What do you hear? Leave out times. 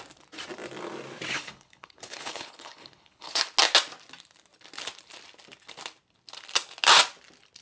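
Thin clear plastic parts bags holding spare propellers crinkling and rustling as they are handled and opened.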